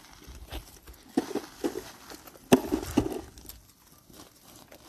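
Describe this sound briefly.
Crackling, rustling handling noise with scattered sharp clicks and knocks.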